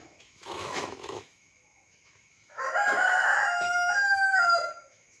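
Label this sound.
rooster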